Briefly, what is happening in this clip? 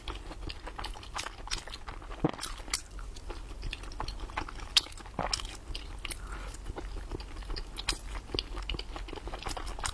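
Close-miked chewing and biting of steamed dumplings: wet mouth sounds with many small sharp clicks and smacks, over a steady low hum.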